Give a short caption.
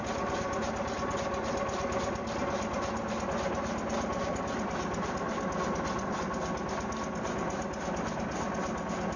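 Stationary diesel engine running steadily, belt-driving a flywheel chaff cutter that chops green fodder: a fast, even chugging with a steady hum over it.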